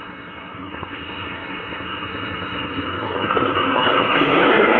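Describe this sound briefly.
Passenger train running past on the track.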